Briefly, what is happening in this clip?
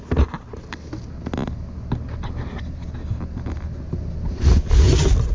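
A cardboard helmet box being opened by hand, with its flaps and the plastic bag inside handled.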